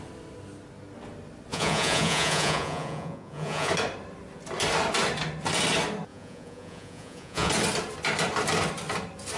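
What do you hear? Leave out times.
Handling sounds at an electric oven: the door, metal wire rack and baking tray make a series of irregular scrapes and clatters, over a faint steady hum.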